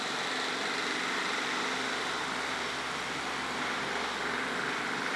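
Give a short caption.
Electric fan running with a steady whir.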